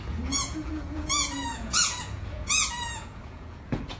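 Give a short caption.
A run of short, high-pitched squeaks, each rising and falling in pitch.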